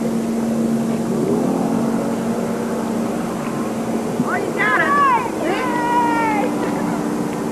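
A distant motorboat engine drones steadily and steps up in pitch about one and a half seconds in. About four and a half and five and a half seconds in come two short, high, falling cries, louder than the engine.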